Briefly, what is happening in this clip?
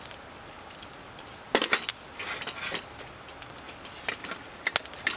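A single knock on the aluminium table as a Coleman single-burner liquid-fuel camp stove is set down.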